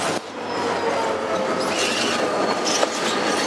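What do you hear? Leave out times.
GT22 diesel locomotive moving slowly over curved track and points, its wheel flanges squealing in long, wavering high tones over the running of the engine. It grows louder as it passes close by.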